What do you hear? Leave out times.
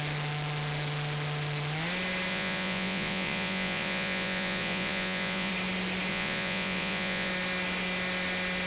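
Radio-controlled model airplane's motor and propeller, heard close up from an onboard camera, running steadily.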